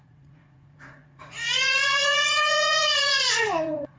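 A single long crying wail starts about one and a half seconds in, holds a steady high pitch, then slides down in pitch as it ends.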